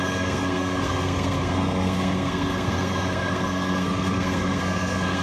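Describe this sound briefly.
Large wheel loader's diesel engine running steadily under load as the machine works through deep mud, with a steady high whine over the engine note.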